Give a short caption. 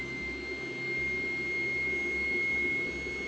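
Homemade electric jet engine running after ignition.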